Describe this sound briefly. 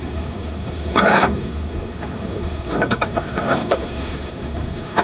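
Gloved hands handling the steel vise clamp and lever of a Verto angle grinder stand.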